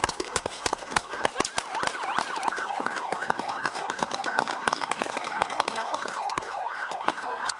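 Police siren wailing, then switching to a fast up-and-down yelp about three cycles a second, heard through a body-worn camera. Dense irregular knocks from the camera jostling on the moving officer sound over it. The sound cuts off suddenly near the end.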